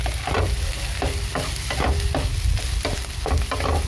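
Wooden spatula stirring and scraping fried rice in a hot frying pan, about three quick strokes a second, over a steady sizzle. The beaten duck egg is being tossed through the rice.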